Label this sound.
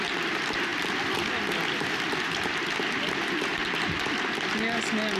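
crowd applause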